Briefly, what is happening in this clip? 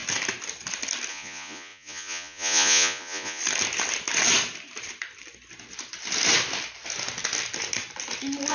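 Gift wrapping paper being torn and crinkled by hand as a box is unwrapped, in several separate rips.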